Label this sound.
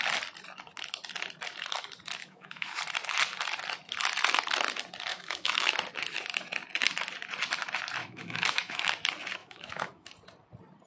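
plastic packaging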